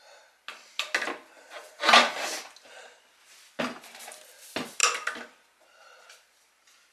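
Sheet-metal stovepipe parts clanking and scraping against each other as they are handled and fitted together: a run of sharp metallic knocks with short ringing, the loudest about two seconds in.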